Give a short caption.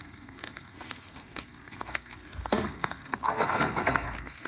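Eggs frying in a pan, a steady sizzle full of fine crackles.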